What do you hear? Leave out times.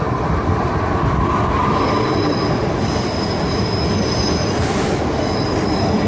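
GTT Minuetto multiple-unit train pulling into the station and slowing past at close range, a steady rumble of running gear on the track.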